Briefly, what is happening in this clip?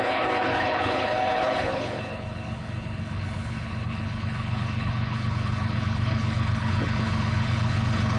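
Approaching CN freight train's locomotive air horn sounding a series of long and short blasts, the usual grade-crossing signal.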